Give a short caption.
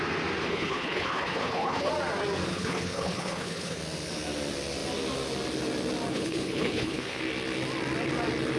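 Several grasstrack solo racing motorcycles running hard together, their single-cylinder engines rising and falling in pitch as the riders race round the oval and sweep past.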